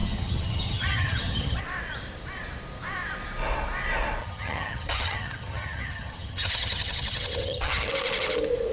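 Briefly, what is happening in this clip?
Crows cawing.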